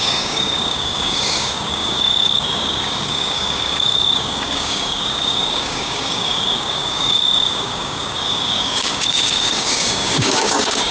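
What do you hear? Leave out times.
A cricket trilling steadily on one high note.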